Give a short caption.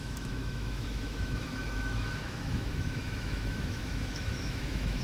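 GWR Class 800 Intercity Express train moving along the platform.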